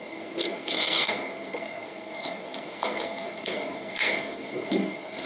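Box cutter slicing open the seal of a small card box: a string of short scrapes and sharp ticks at uneven spacing.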